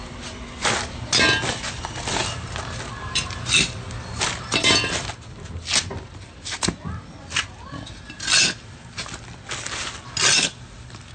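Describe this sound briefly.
Small metal hand trowel scooping potting mix, its blade scraping and clinking against the concrete floor and the plastic pot.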